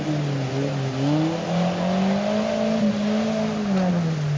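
Off-road 4x4's engine revving hard as it drives through deep mud. The revs climb over the first couple of seconds, hold high, then fall away near the end.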